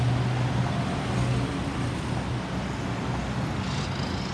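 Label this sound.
road traffic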